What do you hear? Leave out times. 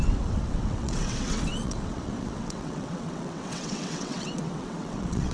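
Fishing reel being cranked in short spurts while a topwater popper is worked back: four brief whirring swishes, each with a faint rising squeak.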